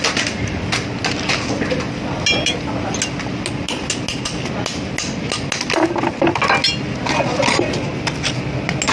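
Irregular metal clicks and scrapes from a screwdriver worked against and into the steel barrel of a pneumatic chipping hammer as it is taken apart.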